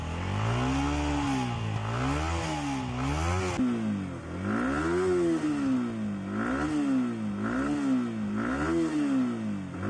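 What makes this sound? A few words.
motorcycle exhaust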